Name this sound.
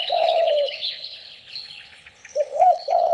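birds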